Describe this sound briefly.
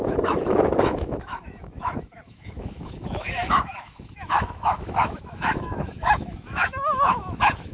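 A five-and-a-half-month-old puppy barking and yipping in quick, repeated short bursts, excited while being worked with a bite rag in bite training.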